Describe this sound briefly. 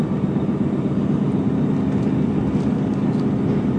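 HGV tractor unit's diesel engine running steadily under way, heard inside the cab, over a bed of road noise. The engine note shifts slightly in pitch a few times.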